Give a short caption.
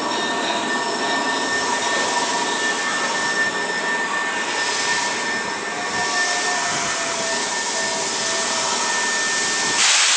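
Electric train slowing to a stop at a platform, its running noise mixed with two thin steady whines.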